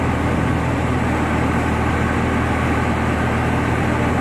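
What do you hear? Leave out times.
Heavy diesel engine idling steadily, a constant low drone that stays at one speed throughout.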